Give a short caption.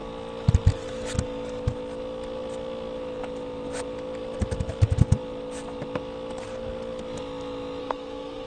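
Steady electrical hum with a constant tone, under short clusters of computer keyboard and mouse clicks.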